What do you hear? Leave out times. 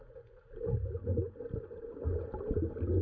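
Underwater sound: a steady hum with scattered sharp clicks.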